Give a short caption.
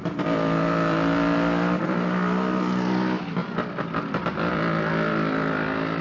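Engines of vehicles riding the wall of a Well of Death motordrome, running loud and continuously.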